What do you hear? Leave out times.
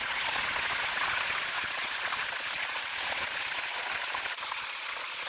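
Pieces of snake meat dropped into hot oil in a steel wok, bursting suddenly into loud, steady sizzling as they deep-fry.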